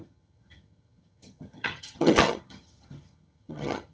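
Several short bursts of handling noise, objects being moved and knocked about, the loudest about two seconds in.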